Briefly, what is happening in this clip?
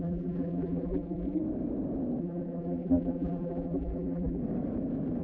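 Kumba, a B&M sit-down steel roller coaster, with its train running at speed along the track in a steady roar.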